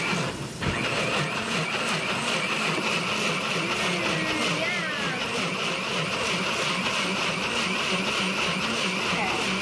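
Personal bullet-style blender running continuously, its motor whirring as it blends pumpkin guts and milk. There is a brief break about half a second in.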